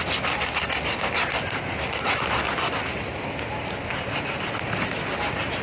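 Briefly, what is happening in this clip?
Knife blade scraping the scales and grime off the skin of a large tuna in quick, rasping strokes.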